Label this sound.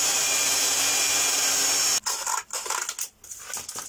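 belt sander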